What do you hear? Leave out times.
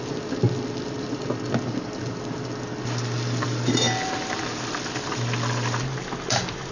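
Kitchen sounds.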